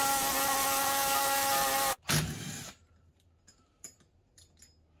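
Power tool running for about two seconds, then again briefly, turning a bolt that draws a press-fit pulley onto a new power steering pump's shaft.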